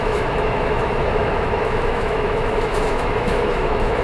Crossing the line noise sound great, from Zhongxiao Xinsheng Station to Guting Station, Sony PCM D50 + Soundman OKM II